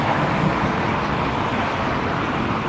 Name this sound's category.
Sound effects > Vehicles